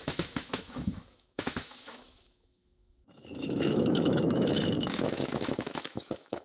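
Small hard balls dropping onto a board in a quick run of sharp knocks and bounces. After a short pause, a row of glass beer bottles rolls down a wooden chute in a long clatter, with glass ringing and shattering, and a few last knocks near the end.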